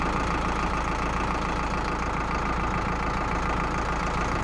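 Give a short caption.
Zetor Forterra 150 HD tractor's diesel engine running steadily at an even speed, heard close up beside and beneath the tractor.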